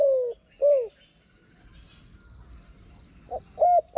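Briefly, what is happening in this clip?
Spotted dove cooing its territorial call.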